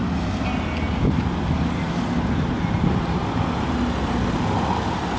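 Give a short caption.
Toyota sedan's engine idling with a steady low hum.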